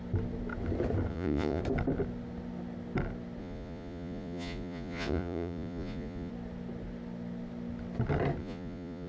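Deer antlers being handled in a cardboard box, knocking and clacking against each other and the box in short, irregular bursts, loudest about one and a half seconds in and again near the end. A steady low hum runs underneath.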